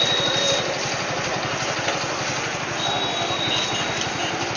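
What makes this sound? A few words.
engine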